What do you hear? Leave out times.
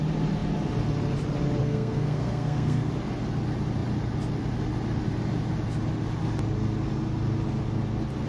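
2003 Subaru WRX's turbocharged flat-four engine at a steady highway cruise, heard from inside the cabin: a constant low engine drone mixed with tyre and road noise.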